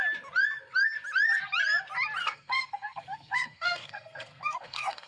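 Puppies whining in a steady run of short, high-pitched yelps, several a second, each rising then falling in pitch, with two voices overlapping at times.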